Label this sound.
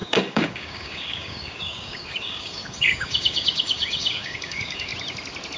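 clicks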